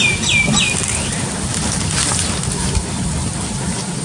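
A bird calls a quick run of four falling whistled notes in the first second, over low steady outdoor background with a few faint ticks.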